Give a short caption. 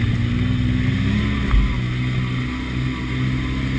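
Side-by-side UTV engine running under load on a rough trail, its revs repeatedly rising and falling with the throttle, heard from the driver's seat.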